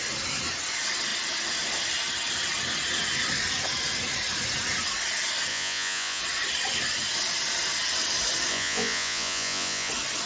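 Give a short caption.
Shark Airstyler hair dryer running steadily on a high setting, a loud, even rush of air and fan hiss blowing through hair.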